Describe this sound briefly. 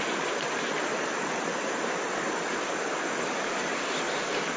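Steady rush of shallow river water running over rapids, an even, unbroken wash of noise.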